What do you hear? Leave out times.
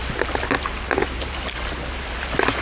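Kayak paddling on calm water.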